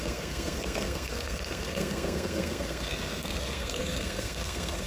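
Spiced beef stew (siga wot) sizzling low and steadily in a hot Instant Pot.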